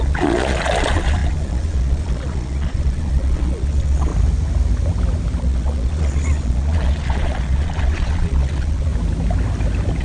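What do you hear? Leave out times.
Wind buffeting the microphone, a steady low rumble throughout.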